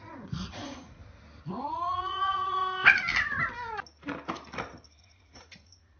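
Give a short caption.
A cat yowling: one long low call that slowly falls in pitch.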